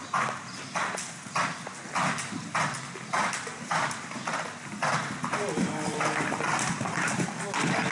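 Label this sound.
horse hooves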